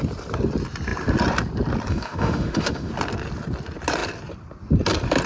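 Wind rumbling on the microphone, with several sharp clicks and knocks from small die-cast toy cars being handled and set down in a hard plastic storage box.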